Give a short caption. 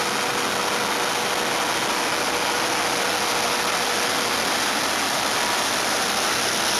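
Elgin Crosswind regenerative-air street sweeper running as it passes close by: a loud, steady rushing hiss with a faint whine under it.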